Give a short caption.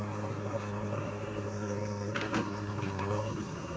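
JCB backhoe loader's diesel engine running steadily at low throttle. A few sharp metallic knocks sound over it.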